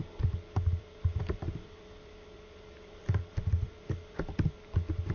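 Typing on a computer keyboard: irregular keystrokes, each a sharp tap with a dull thump, in two runs with a pause of about a second and a half between. A faint steady hum lies underneath.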